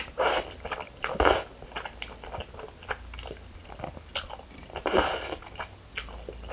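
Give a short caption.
Close-up eating sounds of spicy stir-fried instant noodles with melted cheddar: continuous wet chewing and lip smacking, broken several times by short, loud slurps as strands of noodles are sucked in.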